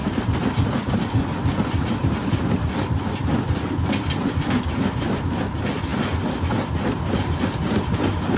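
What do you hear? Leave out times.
Stone jaw crusher running: a steady mechanical rumble with dense, rapid rattling and knocking.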